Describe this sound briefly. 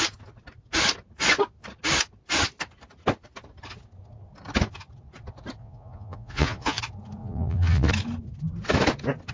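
Irregular clicks and knocks of small hard parts being handled and set down on a wooden workbench.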